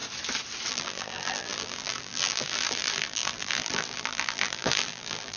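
Bubble wrap crinkling and scraping against cardboard as a tightly packed, bubble-wrapped box is worked out of a shipping carton, with continuous rustling and many small irregular crackles and clicks.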